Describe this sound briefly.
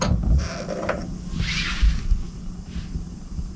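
Low, shifting rumbling noise with scattered rustles and a few knocks.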